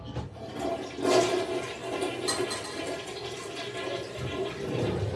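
A toilet flushing: water rushes in about a second in and keeps running steadily.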